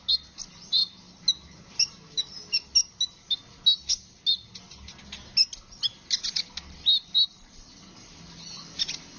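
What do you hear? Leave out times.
Male Van Hasselt's sunbird ('kolibri ninja') singing: quick runs of short, sharp, high chirps and twitters.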